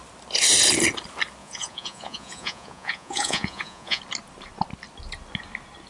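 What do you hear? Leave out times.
A person chewing food close to the microphone: a string of irregular, soft, wet mouth clicks.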